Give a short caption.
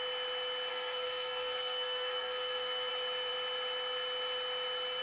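Grizzly G0555LX 14-inch bandsaw running with a steady whine while a thin strip is resawn from a block of red oak, with the dust collector running.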